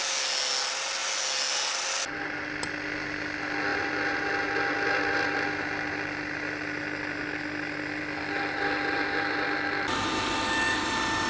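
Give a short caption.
Workshop power tool running: an electric grinding wheel's motor hums steadily while a small aluminium plate is ground against the spinning wheel to shape a skate spacer.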